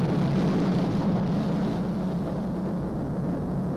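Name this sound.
noise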